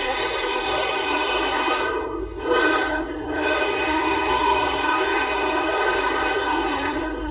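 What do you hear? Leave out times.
Diesel locomotive's multi-chime air horn sounding three long blasts for a grade crossing.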